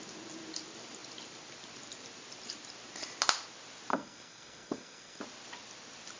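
Vinegar trickling from a bottle into a stainless-steel mixing bowl of peanut butter. About three seconds in comes a sharp click, the loudest sound, then a few separate knocks, each ringing briefly, as a wire whisk strikes the metal bowl.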